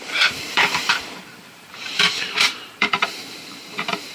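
Hard plastic toy ATV and its clip-on guns clicking and knocking as gloved hands turn it over on a tabletop: a series of sharp clicks in small clusters.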